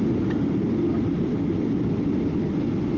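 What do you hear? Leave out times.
Steady cabin noise inside a jet airliner descending on approach: the engines and rushing air make a loud, even, deep rumble with no changes.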